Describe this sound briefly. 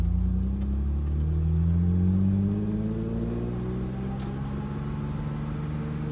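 Car engine heard from inside the cabin, its pitch rising and falling as the car speeds up and slows.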